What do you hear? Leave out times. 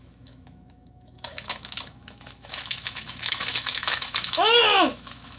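Skittles candies pouring out of a crinkly candy bag into a mouth.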